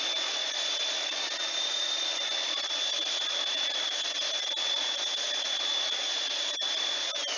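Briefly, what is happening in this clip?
Handheld belt sander running on a wooden panel, the sanding belt rubbing across the wood under a steady high motor whine.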